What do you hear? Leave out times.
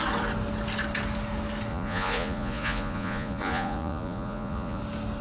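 Light clicks and knocks of kitchen utensils and dishes being handled.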